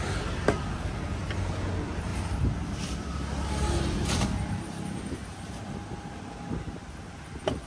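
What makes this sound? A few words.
vehicle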